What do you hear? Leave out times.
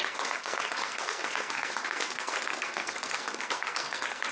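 Audience applause.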